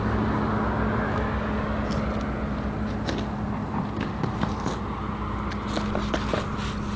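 Street ambience of light traffic, a steady wash with a faint low hum, and a few short sharp clicks about four to six seconds in.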